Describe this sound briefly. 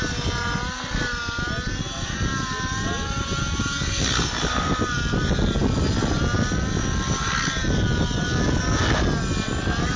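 Radio-controlled helicopter in 3D aerobatic flight, its engine and rotor whine swooping up and down in pitch over and over, with a heavy low rumble underneath.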